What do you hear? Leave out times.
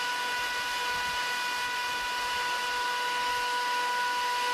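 British Rail Class 85 electric locomotive moving slowly past: a steady roar with a constant whine held on one pitch with overtones, the noise that gives the class its 'Roarer' nickname.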